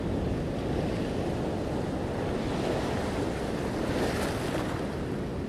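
Ocean surf: a steady low rush of waves, with one wave swelling and washing in a little past the middle before it fades.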